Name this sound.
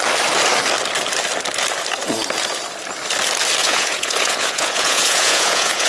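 plastic sheeting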